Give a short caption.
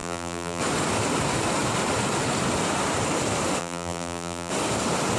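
Shallow river water rushing over rock ledges at a small waterfall, a steady, even rush of whitewater.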